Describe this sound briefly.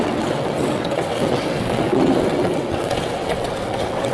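Steady hubbub of a crowded chess tournament hall, with a few sharp clicks of wooden chess pieces set down on the board and chess clock buttons pressed during fast blitz play.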